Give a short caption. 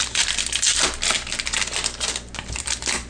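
Foil wrappers of Prizm basketball card packs crinkling and tearing open in gloved hands.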